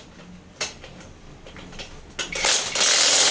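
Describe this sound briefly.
Hands and tools working on an engine.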